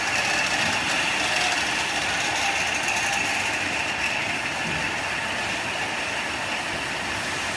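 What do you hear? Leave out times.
Bottling and canning line running: conveyors and filling machinery making a steady, even mechanical noise.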